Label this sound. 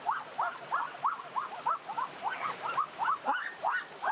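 animal call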